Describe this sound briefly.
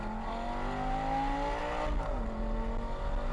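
Lamborghini engine under hard acceleration, heard from inside the car.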